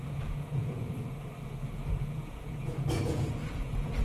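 Thread being worked through leather during hand stitching, with a short rasp about three seconds in, over a steady low hum.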